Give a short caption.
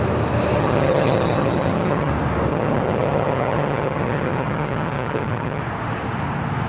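Steady outdoor ambience.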